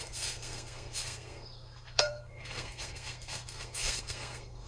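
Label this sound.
glass jar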